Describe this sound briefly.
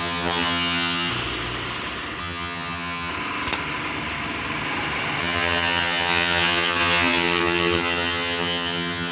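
Street traffic: motor vehicles passing one after another over a steady background, each rising and fading.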